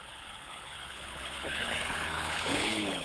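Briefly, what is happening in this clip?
Cub airplane engine heard from an onboard camera, its pitch dipping and rising again and again with throttle changes.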